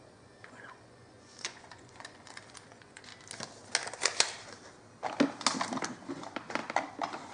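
Makeup items being rummaged through and handled: irregular clicks, knocks and rustles of small objects, thickest and loudest in the second half.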